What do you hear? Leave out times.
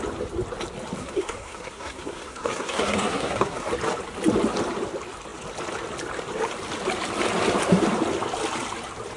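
Small sea waves lapping and washing against shoreline rocks.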